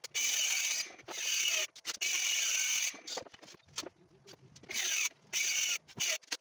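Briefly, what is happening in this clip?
Cordless drill driving screws into a plywood cabinet.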